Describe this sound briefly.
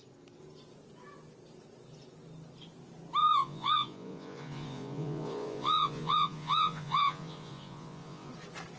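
Baby macaque giving short, high-pitched calls that rise and fall in pitch, repeated in quick clusters of two to four with pauses between.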